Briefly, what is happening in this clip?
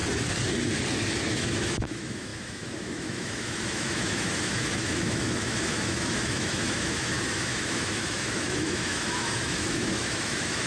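Heavy rain pouring down in a thunderstorm, with gusting wind and a low rumble throughout.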